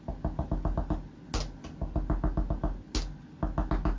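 A small snowflake stamp tapped quickly and repeatedly onto card: light taps about six or seven a second, with two louder knocks about a second and a half apart.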